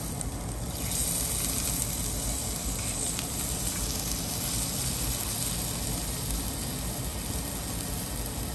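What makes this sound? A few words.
sizzling food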